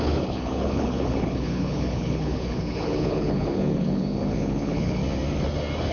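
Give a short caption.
Adventure motorcycle engine running steadily under way.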